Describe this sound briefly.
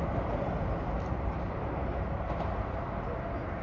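Steady traffic noise, a continuous low rumble without breaks.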